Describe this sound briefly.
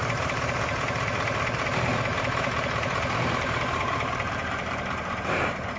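Caterpillar 3208 V8 diesel engine.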